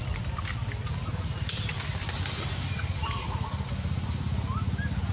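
A low, steady motor rumble with fine, even pulsing, overlaid by a few sharp clicks and some faint short chirps.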